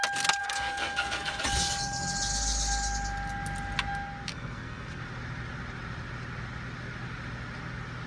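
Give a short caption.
A 1992 minivan's engine being started: clicks from the ignition.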